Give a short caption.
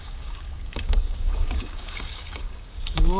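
Kayak paddling: double-bladed paddles dipping and splashing in seawater in irregular strokes, over a low steady rumble.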